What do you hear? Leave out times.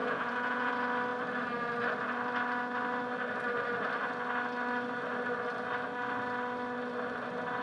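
Small electric gear motor of a homemade sawmill power-feed, running at one steady speed and driving a chain and sprocket. It makes a steady whine with light rattling.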